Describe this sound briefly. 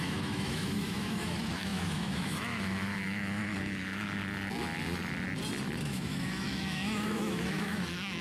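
Several 85cc two-stroke motocross bikes revving up and down continuously as they ride the track, their engine notes overlapping and rising and falling with the throttle.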